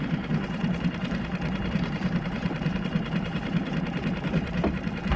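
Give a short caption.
Small boat motor running steadily at idle, a constant even mechanical drone.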